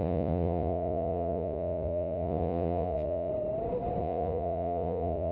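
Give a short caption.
Rushing airflow buffeting an action camera's microphone during tandem paraglider flight, a loud steady rumble.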